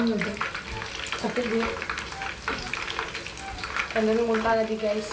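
Chicken wings frying in a pan of hot oil, crackling and sizzling steadily. Over it, a low pitched hum like a voice comes and goes a few times, loudest about four seconds in.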